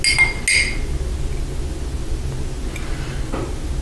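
A metal spoon clinking against glass three times in quick succession in the first second, with a bright ringing tone, as isopropyl alcohol is spooned out of a drinking glass. A faint small tap follows later.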